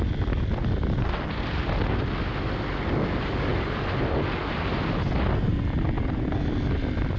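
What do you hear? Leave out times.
Dirt motorcycle's engine running under way, its pitch rising and falling again and again as the rider opens and closes the throttle.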